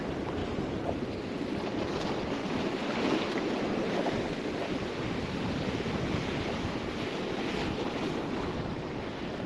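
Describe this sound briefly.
Gulf surf breaking and washing against a granite rock jetty in a steady rush, with wind buffeting the microphone.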